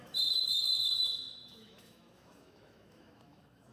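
Referee's whistle blown once, a single shrill steady blast about a second long that trails off in the gym's echo.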